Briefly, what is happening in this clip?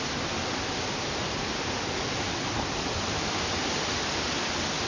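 Waterfall pouring into its pool: a steady rushing hiss that grows slowly louder.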